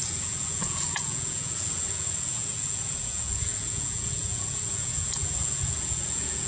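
Outdoor background: a steady low rumble with a thin, steady high-pitched whine over it. Two sharp clicks about four seconds apart.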